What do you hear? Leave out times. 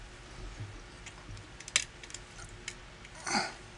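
Irregular small metallic clicks and ticks of a hook pick and tension wrench working the pin stack of an E-Z Set brass lock cylinder under heavy tension, while it is being single-pin picked.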